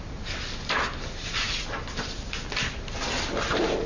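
A book being handled close to the microphone, its paper pages rustling as it is opened, with a sharp tap about a second in.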